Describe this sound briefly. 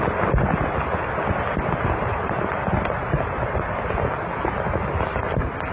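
Volcán de Fuego erupting: a steady low noise full of irregular crackles and pops.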